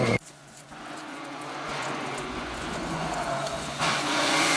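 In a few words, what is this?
rally car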